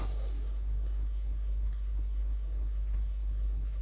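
A few faint computer mouse clicks, spaced irregularly, over a steady low electrical hum from the recording chain.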